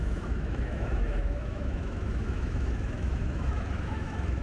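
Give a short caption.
City street ambience: a steady low rumble of traffic, with people talking in the background.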